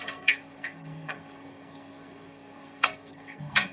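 Light metallic clicks and knocks of the Y-carriage plate and its linear bearings being handled and set onto the Y-axis smooth rods: a quick cluster at the start, then two sharper clicks about three seconds in and near the end.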